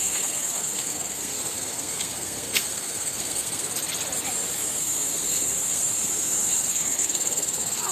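Steady high-pitched insect chorus, with one sharp click about two and a half seconds in.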